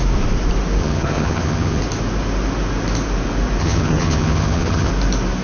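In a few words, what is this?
computer mouse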